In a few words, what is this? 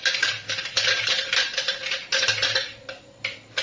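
spoon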